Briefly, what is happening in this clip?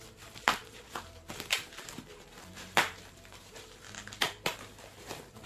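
Plastic bubble wrap crinkling and crackling as it is pulled off a CD album by hand, in an irregular run of sharp crackles.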